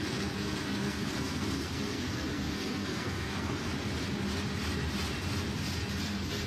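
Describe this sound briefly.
Coal train's hopper cars rolling past: a steady rumble of steel wheels on the rails.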